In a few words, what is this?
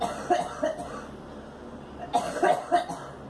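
cough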